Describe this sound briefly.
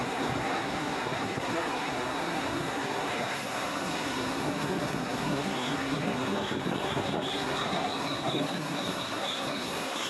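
MTR East Rail Line electric multiple unit running into the platform and braking to a stop, with a steady rumble of wheels on rail.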